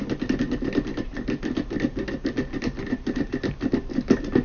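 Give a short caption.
Tubular lock pick being turned and worked under tension in a tubular lock, its needles and the lock's pins making a rapid, irregular run of fine metallic clicks throughout.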